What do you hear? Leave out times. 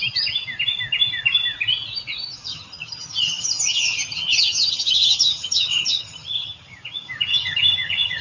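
A thrush singing.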